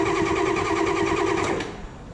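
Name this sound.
starter motor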